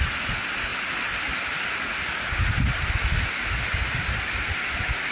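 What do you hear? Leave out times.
Heavy rain falling steadily, heard as an even hiss.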